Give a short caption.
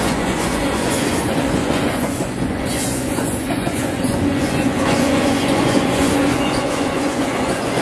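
A BNSF intermodal freight train rolling past at close range, its wheels and cars making a loud, steady rush.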